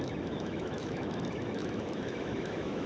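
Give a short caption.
Steady rush of breaking surf and foamy wash running up the sand, with wind buffeting the microphone.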